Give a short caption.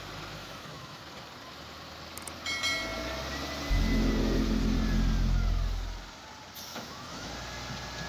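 XCMG LW300KN wheel loader's diesel engine working through its loading cycle, revving up and easing off again and again with a rising and falling whine as the bucket scoops and lifts soil.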